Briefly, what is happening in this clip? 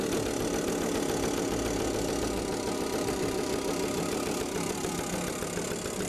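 Two-stroke single-cylinder engine of a restored Tomos Galeb (Puch SR) scooter idling with a rapid, even beat.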